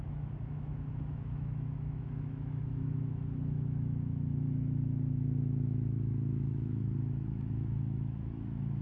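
A motor vehicle's engine hum: a steady low drone that builds to its loudest around the middle and eases off near the end.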